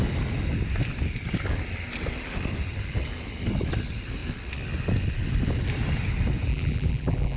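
Wind buffeting the microphone and mountain bike tyres rolling fast over dirt singletrack, with many small knocks and rattles as the bike goes over bumps.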